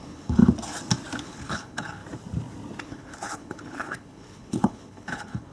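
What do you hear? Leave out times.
Light handling of a clear plastic embossing powder tray and card stock on a craft mat.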